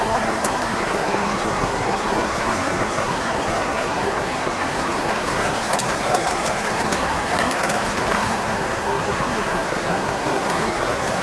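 Steady flow of a creek with scattered small splashes as a hooked trout thrashes at the surface of the pool.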